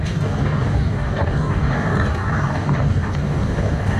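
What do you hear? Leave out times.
Commercial dishwasher running: a loud, steady machine hum from its pump and motor, with water spraying and splashing inside the wash tunnel.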